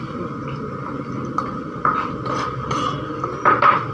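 A metal spoon clinks and scrapes against a metal wok, with a few sharp knocks near the end, over the steady hiss of a portable gas stove's burner.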